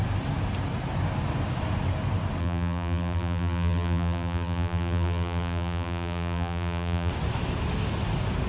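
Steady low rumble with a hiss above it, like road traffic, holding even throughout.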